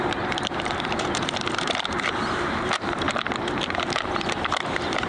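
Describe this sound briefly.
Coffee beans being ground in a hand grinder: an irregular crunching and clicking over a steady background noise.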